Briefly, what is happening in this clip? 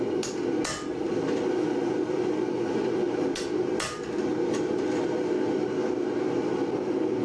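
A steel punch struck with a hammer on a red-hot steel bar on the anvil.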